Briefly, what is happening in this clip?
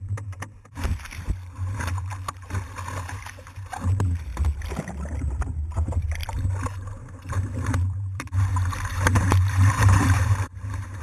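Seawater splashing and slapping against a stand-up paddleboard riding downwind chop, picked up by a camera mounted on the board's nose. Underneath is a steady low rumble, with irregular knocks of water on the board.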